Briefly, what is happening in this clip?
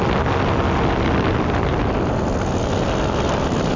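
Paramotor engine and propeller running steadily in flight, cutting in suddenly after a moment of silence.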